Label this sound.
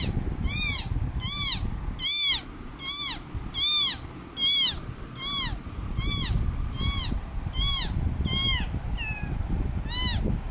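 kitten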